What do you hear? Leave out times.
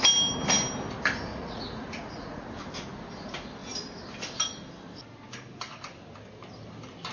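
Spanner clinking and clicking against the bolts and steel bearing housing of a homemade helicopter's tail-rotor assembly as the nuts are worked.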